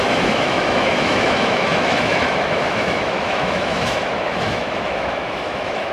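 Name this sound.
freight train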